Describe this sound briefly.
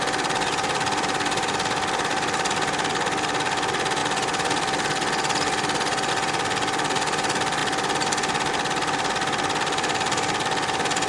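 8mm film projector running: a steady mechanical whir and clatter with a constant hum, unchanging throughout.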